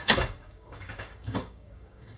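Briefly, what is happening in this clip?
A few short knocks and clatters of kitchen utensils and dishes being handled.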